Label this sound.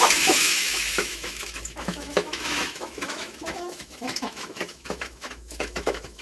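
chicken feed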